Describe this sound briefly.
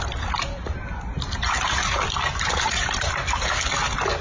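Bathwater sloshing and splashing in a washbasin as hands lather and rinse a baby monkey, an irregular, continual wet swishing.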